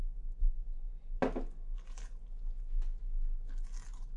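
Cornbread batter being stirred in a bowl: wet squishing and scraping in a few short strokes, with one louder knock about one and a half seconds in.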